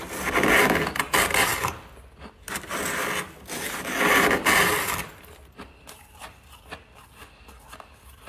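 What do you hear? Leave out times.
Spoon scraping hard, powdery frost from the inside of a freezer.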